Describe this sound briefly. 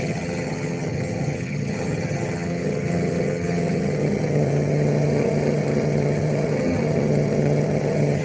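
Demolition derby compact car's engine running through short upright open exhaust pipes, heard close by the pipes. It revs up and drops back over and over as the car is driven, with a few brief knocks along the way.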